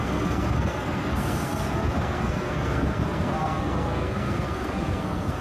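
Diesel engine of a Class 43 HST power car running close by, a steady low rumble.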